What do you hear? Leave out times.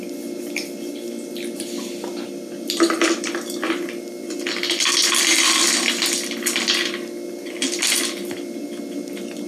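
Peanuts rattling and sliding inside a clear plastic jar as it is tipped to pour them into its plastic lid.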